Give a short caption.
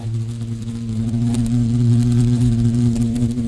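Honeybee buzzing: a steady low drone that swells and fades slightly in loudness.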